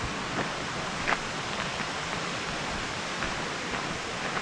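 Steady rushing hiss with a few soft crunches of footsteps on a gravel trail.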